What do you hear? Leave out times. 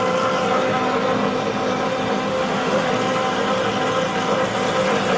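DoAll vertical band saw cutting through a block of H13 tool steel: a steady machine whine with the rasp of the blade in the cut.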